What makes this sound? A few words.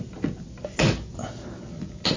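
access point mount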